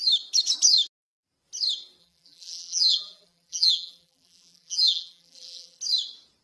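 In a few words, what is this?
white-eye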